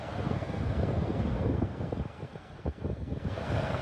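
Force Gurkha's four-cylinder diesel engine running hard under load as the 4x4 churns in soft sand, unable to climb the slope, with wind noise on the microphone.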